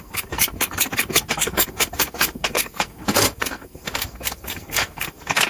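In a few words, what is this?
ratchet wrench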